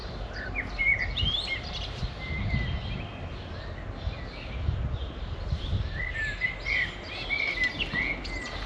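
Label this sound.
rake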